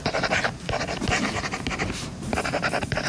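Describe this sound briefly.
A stylus tapping and scratching on a tablet screen as words are handwritten: an irregular run of short, faint strokes.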